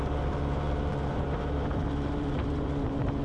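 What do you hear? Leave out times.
A 125cc motorcycle's engine running at a steady cruising speed, heard from on board, with wind and road noise underneath.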